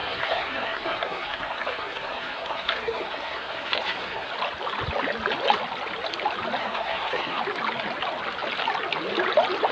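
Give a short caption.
Shallow stream running over rocks and stones, a steady rushing babble with many small splashes.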